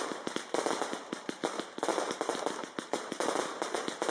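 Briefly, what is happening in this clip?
Fireworks going off in rapid succession.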